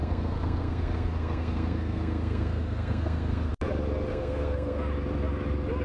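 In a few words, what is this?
motorcycle engine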